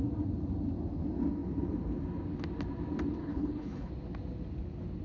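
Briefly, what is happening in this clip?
Low, steady rumble of an Airbus A330 taxiing, heard inside the cabin.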